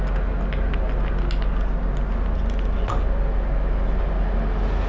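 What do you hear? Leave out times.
Small clicks and ticks of hard plastic being handled: the threaded spray nozzle of a Nemo Helio Pressure Shower being unscrewed and turned in the hands.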